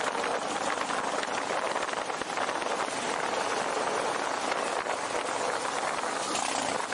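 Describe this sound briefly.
Motorcycles riding at road speed: a steady rush of wind and road noise over the engines.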